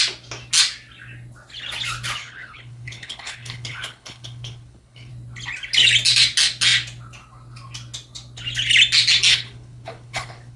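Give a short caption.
Pet budgerigars (parakeets) chirping and warbling in quick chattering phrases, with several louder bursts of chatter. A faint steady low hum runs underneath.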